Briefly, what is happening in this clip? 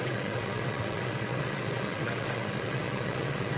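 Pork belly slices sizzling and crackling in a nonstick frying pan as they are turned with metal tongs, over a steady low mechanical hum.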